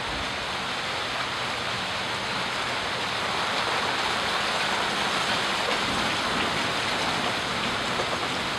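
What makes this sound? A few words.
rain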